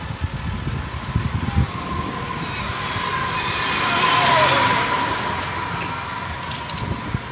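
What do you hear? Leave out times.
A motor vehicle passing close by.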